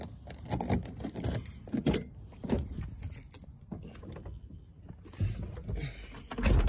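Keys jangling and clicks at the driver's door of a Ford Expedition as it is opened and someone climbs in, then one heavy thump near the end as the door is shut.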